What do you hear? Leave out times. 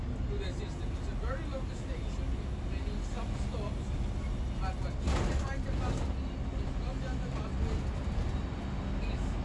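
Cabin noise of a Transmilenio bus rapid transit bus under way: a steady low engine and road rumble, with indistinct voices over it and a single sharp knock late on.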